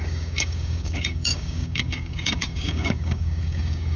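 Short steel chain clinking as it is handled and hooked onto a winch's steel stake bracket, with a long steel nail knocking against the links: about six sharp metallic clicks spread across a few seconds.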